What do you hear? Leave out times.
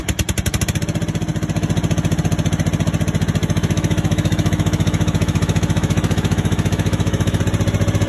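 1976 Wisconsin twin-cylinder engine starting.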